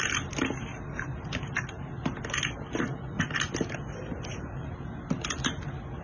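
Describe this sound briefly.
Handheld tape runner laying double-sided adhesive onto cardstock: a string of short, irregular crackling clicks as the tape is pulled and pressed off.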